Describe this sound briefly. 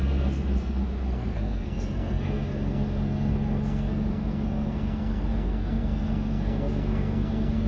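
Dennis Dart SLF single-deck bus under way, its rear-mounted engine and drivetrain heard inside the passenger saloon as a loud, steady drone with a held tone that shifts slightly in pitch a few times.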